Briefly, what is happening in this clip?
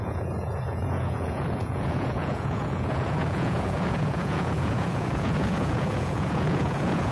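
Wind buffeting the microphone over the low rumble of a moving vehicle on the road.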